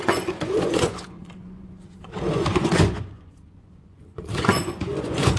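Old mechanical cash register worked three times, each run of its key-and-drawer mechanism clattering for about a second. Its bell is judged to be dirty.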